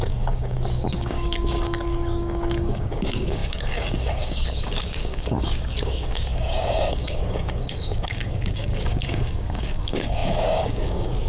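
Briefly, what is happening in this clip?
Eating by hand: fingers squishing rice and dal on a paper plate and mouth chewing, with many small wet clicks and smacks.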